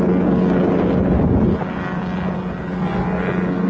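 A cruise ship's horn sounding one long, steady low blast over a rushing noise that is loudest in the first two seconds.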